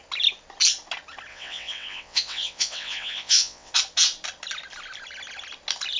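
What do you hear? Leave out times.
Pet budgerigars chirping in their cage.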